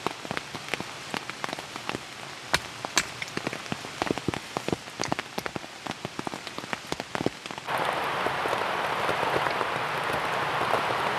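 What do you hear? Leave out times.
Steady rain with many individual drops striking a surface in sharp taps.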